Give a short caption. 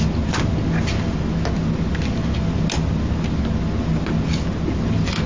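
Tarot cards being handled: a handful of sharp little clicks and snaps as cards are drawn from the deck and laid down on the cloth.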